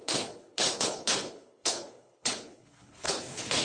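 A quick series of about nine sharp pops, roughly two a second, each fading over a fraction of a second: balloons bursting.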